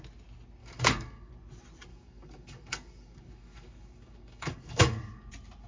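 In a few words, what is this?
microwave door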